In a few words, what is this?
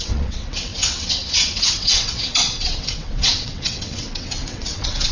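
clicks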